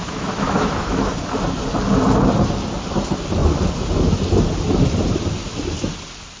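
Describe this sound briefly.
Thunderclap with rain.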